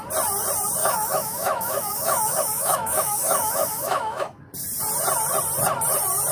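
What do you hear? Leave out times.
Paint spray gun hissing steadily as coating is sprayed onto a metal roof.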